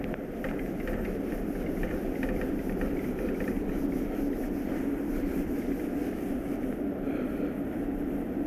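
A felt duster rubbing across a whiteboard in repeated wiping strokes, over a steady low hum.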